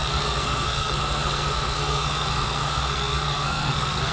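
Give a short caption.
Multirotor drone's electric motors and propellers whining steadily, heard loud and close from on board as it climbs.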